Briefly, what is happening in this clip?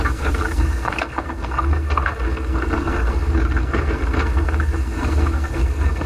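Cab noise of the Peckett industrial steam locomotive Ashington No.5 working under way: a loud, steady rumble and rattle of the engine, running gear and wheels on the rails.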